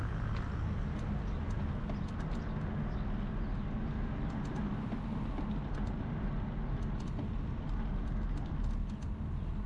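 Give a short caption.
Steady low rumble of road vehicle noise.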